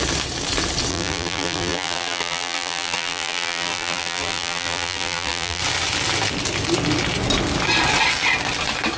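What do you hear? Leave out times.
Egg frying in hot oil in a wok.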